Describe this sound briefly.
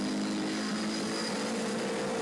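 Tuned Renault Clio's engine driven hard on a race track, heard loud from inside the cabin, its revs climbing and falling again and again through gear changes and corners.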